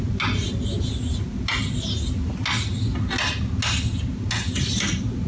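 Chalk writing numbers on a blackboard: about seven short, sharp taps and scratches as each stroke of the chalk hits and drags across the slate.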